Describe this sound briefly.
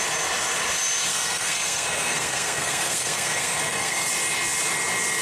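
Bombardier Challenger 350 business jet taxiing, its two Honeywell HTF7350 turbofans running with a steady, loud whine over a broad rushing noise.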